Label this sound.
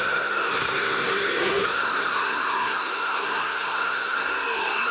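race truck engine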